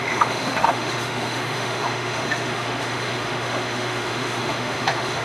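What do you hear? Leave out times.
Potter's wheel running with a steady low hum while a plate of wet clay is thrown on it by hand.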